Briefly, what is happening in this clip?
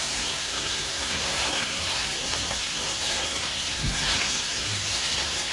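Chickpeas and cauliflower sizzling in a berbere and tomato-paste sauce in a nonstick frying pan while a spoon stirs them.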